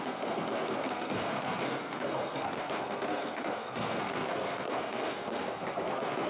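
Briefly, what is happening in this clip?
Aerial fireworks display going off in a continuous barrage: many overlapping bangs and crackles, one after another, with no pause.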